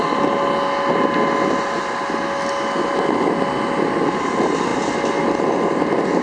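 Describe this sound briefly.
Fire brigade aerial platform's engine and hydraulic drive running with a steady whine while the basket is raised.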